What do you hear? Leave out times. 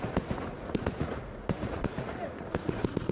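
Fireworks going off in quick, irregular succession.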